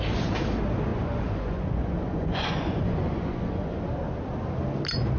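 Metal flip-top lighter clicked open and struck: two sharp metallic clicks about half a second apart near the end, over a steady low street hum.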